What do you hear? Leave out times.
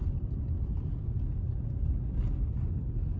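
Steady low rumble inside a jet airliner's cabin during landing.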